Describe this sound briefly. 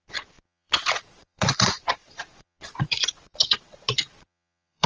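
Typing on a computer keyboard: irregular clusters of key clicks with short pauses between them.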